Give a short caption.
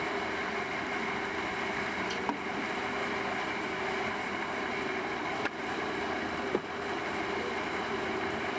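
Steam-powered circular saw bench, belt-driven by a 1903 Burrell single-cylinder traction engine, cutting timber: a steady buzzing rasp of the blade in the wood, with a few sharp knocks.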